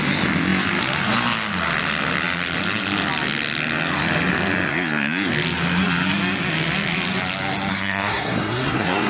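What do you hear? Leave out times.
MX2-class motocross bike engines revving hard, the pitch rising and falling again and again as the riders work the throttle through the track.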